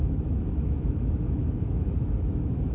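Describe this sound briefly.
Airbus A321 cabin noise heard from a passenger seat: a steady low rumble of engines and air, unchanging throughout.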